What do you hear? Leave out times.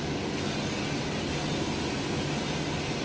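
Drum coffee roaster running mid-roast: a steady, even whooshing noise with a low hum underneath.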